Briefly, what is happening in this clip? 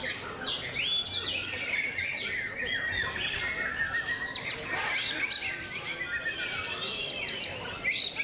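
White-rumped shama (murai batu) singing a continuous, varied run of quick whistles and chirps, with other caged songbirds calling alongside.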